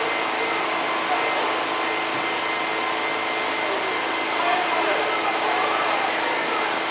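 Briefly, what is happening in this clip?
Indistinct voices in the background over a steady mechanical hum with a faint constant high whine.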